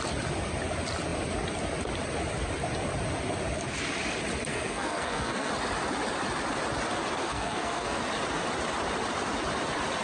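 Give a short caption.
Shallow forest stream rushing over stones, a steady noise of running water, broken by a few sharp clicks and knocks now and then.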